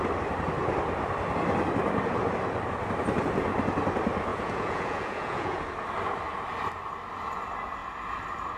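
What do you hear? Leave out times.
Express train hauled by an Indian Railways WAP-7 electric locomotive passing through at speed.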